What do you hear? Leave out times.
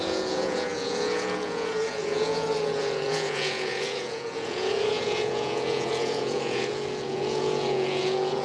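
V8 race boat engines running flat out across the water, a steady loud drone whose pitch wanders up and down as the boats pass.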